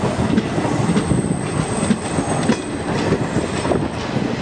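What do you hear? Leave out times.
Indian Railways express passenger coaches rolling past close by: a steady rumble of steel wheels on the rails, with irregular clicks over rail joints and many brief high-pitched wheel squeals.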